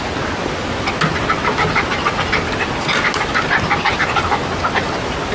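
A dog's metal chain rattling: a quick run of short, light clinks, about three or four a second, starting under one and a half seconds in and dying away near the end, as the chained dog jumps about and rolls while playing.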